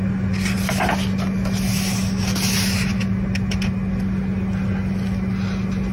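Page of a paperback coloring book being turned by hand: a papery rustle starting about half a second in, with a few sharp crackles at its start, then a couple of light ticks. A steady low hum runs underneath.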